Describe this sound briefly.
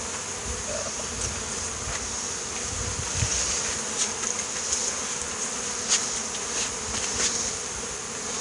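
Honey bees buzzing around in a steady drone.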